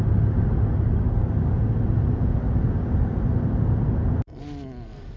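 A motor running with a loud, steady buzzing drone that cuts off abruptly about four seconds in.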